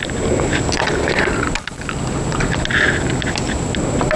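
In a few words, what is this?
ambient noise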